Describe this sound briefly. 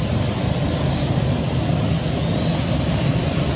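Steady low outdoor rumble.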